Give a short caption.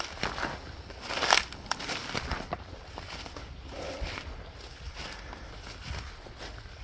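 Footsteps pushing through dense undergrowth: irregular crunching and crackling of dry leaves, palm fronds and ferns underfoot.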